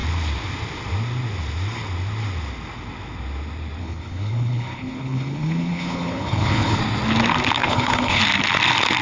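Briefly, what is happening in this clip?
Kawasaki jet ski engine running hard, its pitch rising and falling again and again as the throttle is worked while manoeuvring in big surf.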